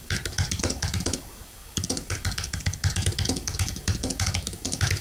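Typing on a computer keyboard: a fast run of key clicks, a short break about one and a half seconds in, then steady typing again.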